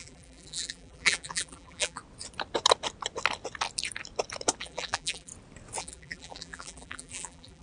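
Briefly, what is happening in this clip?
Close-miked biting and chewing of thick cream-filled macarons with a chocolate-chunk topping: crisp crunches of the shell and chewing in runs of quick crackles with short pauses, played at double speed.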